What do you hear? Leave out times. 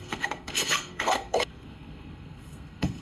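Irregular light knocks, taps and rubbing from objects being handled.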